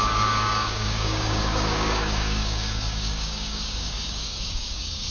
洪圳路, Pingzhen Dist., Taoyuan City - Cicadas
Cicadas, Factory sound, traffic sound, Binaural recordings, Sony PCM D100+ Soundman OKM II